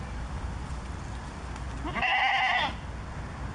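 A goat bleats once, a single call of under a second about halfway through.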